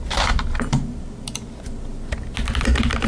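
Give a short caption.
Fast typing on a mechanical keyboard with stock, unlubricated Akko V3 Cream Yellow linear switches: dense runs of keystrokes.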